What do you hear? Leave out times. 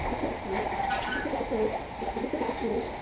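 Domestic pigeons cooing.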